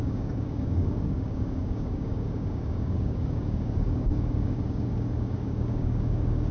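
Steady low rumble of a car's engine and tyres, heard from inside the cabin while driving along a paved road. A single short low thump comes about four seconds in.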